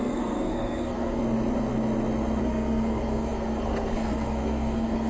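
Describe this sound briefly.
Car engine and tyre noise heard from inside the cabin while driving steadily along a paved road: a low, even hum with rumble beneath.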